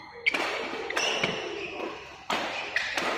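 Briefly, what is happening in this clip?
Doubles badminton rally: repeated sharp racket strikes on the shuttlecock and knocks of footsteps on the court, mixed with players' voices, echoing in a large hall.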